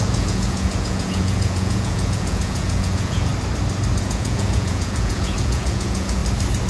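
Steady low mechanical hum, like an engine or motor running, with a few faint clicks scattered through it.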